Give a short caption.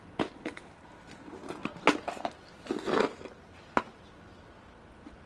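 Irregular sharp plastic clicks and knocks from a plastic cat-food container being handled and opened.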